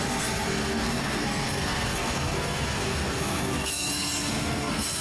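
Steel-wheeled passenger coaches rolling along the track with a steady rumble, and the wheels squealing high twice, briefly, in the second half.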